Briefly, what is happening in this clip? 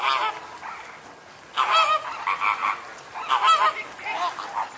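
A flock of flamingos honking.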